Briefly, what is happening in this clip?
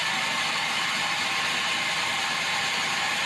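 Large band sawmill running steadily.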